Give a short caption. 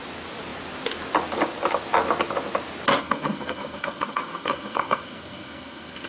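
Irregular plastic clicks and knocks as AA batteries are pushed into the spring contacts of a Pororo toy vacuum cleaner's battery compartment and the cover is fitted back, with handling of the hard plastic body.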